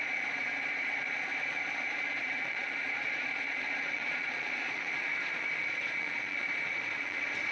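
Flat scourer-making machine running, a steady dense mechanical din with a constant high tone over it.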